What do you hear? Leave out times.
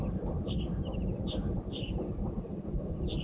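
Wind buffeting the microphone in a steady low rumble.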